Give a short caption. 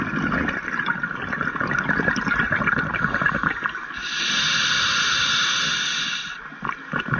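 Scuba diver breathing through a regulator underwater.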